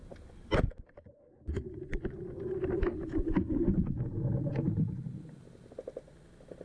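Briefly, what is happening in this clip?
Underwater sound picked up by a camera in its housing: scattered sharp clicks and crackles over a low muffled rumble.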